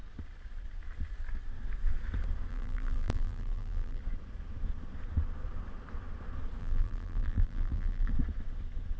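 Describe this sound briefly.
Mountain bike rolling fast along a dirt forest trail, heard from a camera mounted on the bike: a steady low rumble of wind on the microphone and tyres over the ground, with occasional sharp knocks and rattles from the bike over bumps.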